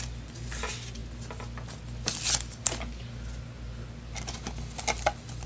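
Foil Yu-Gi-Oh! Toon Chaos booster pack wrappers crinkling in short, scattered rustles as a pack is taken from the box and handled.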